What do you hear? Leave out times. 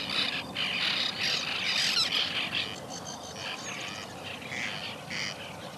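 A white-winged tern colony calling.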